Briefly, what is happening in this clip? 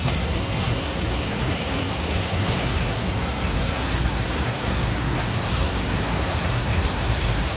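Stream water rushing steadily, an even hiss with no breaks.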